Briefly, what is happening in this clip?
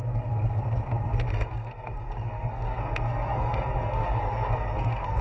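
Steady low rumble of riding noise on a handlebar-mounted GoPro Hero 4 on a moving bicycle: wind on the camera microphone and tyre and road vibration coming through the handlebars, with occasional short clicks and knocks from bumps in the road.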